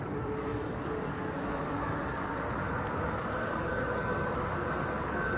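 Airbus A350-900's Rolls-Royce Trent XWB turbofan engines running at low power while the airliner taxis and turns on the runway: a steady jet whine with a few held tones, growing slightly louder over the seconds.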